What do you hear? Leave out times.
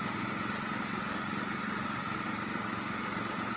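A small motor or engine running steadily, a constant drone with a high whine that holds one pitch throughout.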